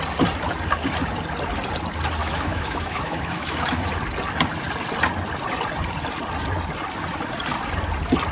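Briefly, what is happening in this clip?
Water trickling and lapping along the hull of a Galaxy Supernova pedal fishing kayak under way, over a steady low rumble, with small scattered knocks.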